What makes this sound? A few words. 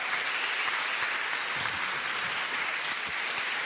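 applause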